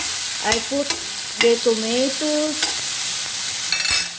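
Chopped tomatoes, garlic and onion sizzling in oil in a stainless steel frying pan while a metal spoon stirs them. The spoon clinks several times against the pan and gives a few drawn-out scrapes in the middle.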